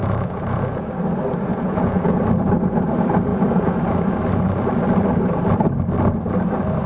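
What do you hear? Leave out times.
1996 Suzuki Carry mini truck running under load as its steel plow blade pushes and crushes snow, a steady mix of engine and churning snow.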